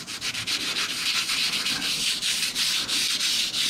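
Cloth dabbing and rubbing wood stain onto a wooden dowel plug: a quick run of faint scuffing strokes.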